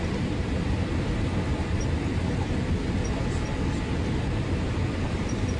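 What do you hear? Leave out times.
Steady cabin roar of a Boeing 787 airliner descending on final approach, engine and airflow noise heard from a window seat over the wing, with faint steady whines.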